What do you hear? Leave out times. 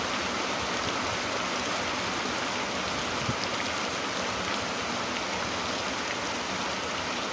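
Steady rain falling, an even, unbroken hiss of water with no change in strength.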